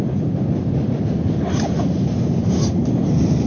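Steady low rumble of wind on the microphone mixed with sea surf, with faint brief rustles about one and a half and two and a half seconds in.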